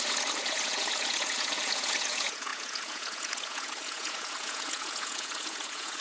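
Shallow stream trickling and splashing over rocks, a steady rush of water that drops slightly in level about two seconds in.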